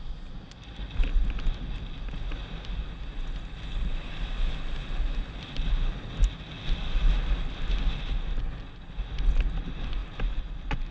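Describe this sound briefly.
Wind buffeting the microphone of a helmet camera on a mountain bike descending a dirt and rock trail, with tyre rumble and a few sharp knocks and rattles from the bike over bumps.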